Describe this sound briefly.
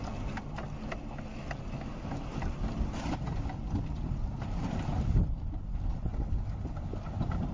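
Engine of a tracked amphibious all-terrain transporter running steadily, with scattered knocks, as the vehicle drives down a grassy bank into a lake and floats.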